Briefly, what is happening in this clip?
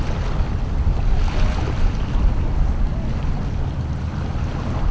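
Wind buffeting the microphone with a fluctuating low rumble.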